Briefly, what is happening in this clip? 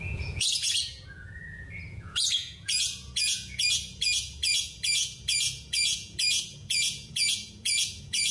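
Caged lovebird calling: a few short notes.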